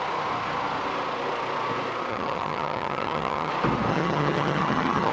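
Oreck Orbiter orbital floor machine running steadily, its nylon carpet brush working over dry carpet. A low rumble joins about three and a half seconds in.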